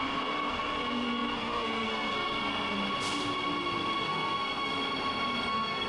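DB Class 147 electric locomotive drawing double-deck coaches into a platform and slowing, with wheel-and-rail rumble, several steady high-pitched squeals from the braking wheels and low motor tones. A brief hiss comes about two and a half seconds in.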